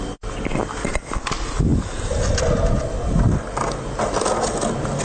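Freezer frost crunching and crackling as a hand grabs and breaks loose, snowy chunks of it, with dull knocks against the freezer compartment. A short break in the sound comes under half a second in.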